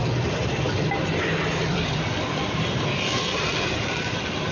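Chicken frying in oil in a clay handi, sizzling as a yogurt spice mixture is added and stirred in with a wooden spoon. The sizzle grows louder about two and a half seconds in.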